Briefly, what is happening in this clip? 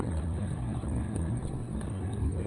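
Steady low rumble of outdoor background noise.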